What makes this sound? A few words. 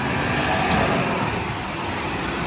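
4WD vehicle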